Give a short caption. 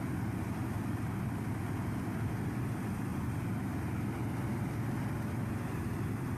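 Steady engine drone with a continuous rushing noise underneath, from a tractor pulling a propane flame weeder with a full row of burners lit.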